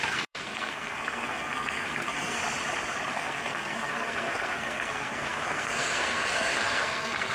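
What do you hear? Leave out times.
Small swamp creek trickling and burbling steadily over roots and woody debris.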